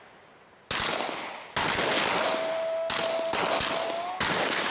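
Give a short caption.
Volleys of revolver shots from a line of shooters firing large-frame revolvers together.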